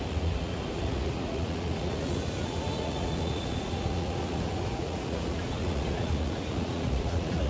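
Steady rushing of whitewater in an artificial rafting channel, with wind buffeting the microphone.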